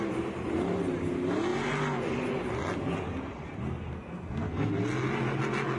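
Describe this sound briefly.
Monster truck's supercharged V8 revving hard, its pitch rising and falling again and again as the truck is thrown around the dirt.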